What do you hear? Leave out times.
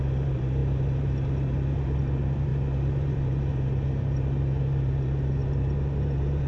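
ATV engine running steadily under load while driving up a dirt track.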